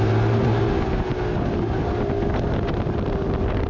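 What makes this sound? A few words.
outboard motor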